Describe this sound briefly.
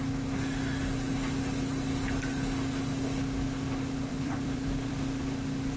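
Steady low hum with one constant tone, with a few faint clicks.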